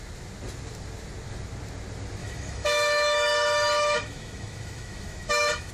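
Vehicle horn honking in traffic: one long honk of over a second, then a short toot about a second later, over the low rumble of the vehicle driving.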